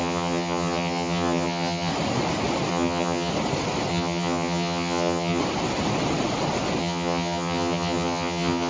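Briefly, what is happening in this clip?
Shallow river rushing over rocks and small riffles: a steady sound of running water.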